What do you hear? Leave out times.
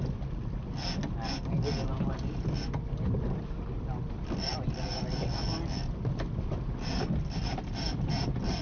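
Big-game fishing reel ratcheting and whirring in short, uneven bursts as line is worked against a hooked bluefin tuna.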